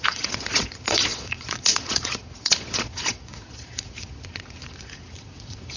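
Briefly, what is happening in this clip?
Glossy slime being opened out of its plastic tub and stretched by hand, its sticky surface crackling and popping in quick clusters of clicks.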